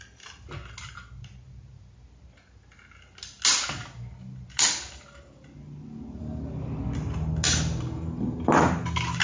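Wire cutters snapping through electrical wires: four sharp snaps, two about a second apart and then two more a few seconds later. A low rumble runs under the later pair.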